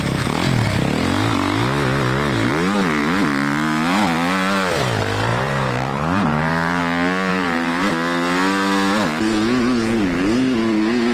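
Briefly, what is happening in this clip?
Enduro dirt bike engines racing through deep sand, revving hard with the pitch rising and falling again and again as the riders open and close the throttle and shift gears.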